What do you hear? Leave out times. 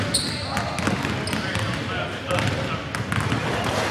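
Voices talking and a basketball bouncing on the court floor, echoing in a large gymnasium, with repeated short thumps of the ball among the talk.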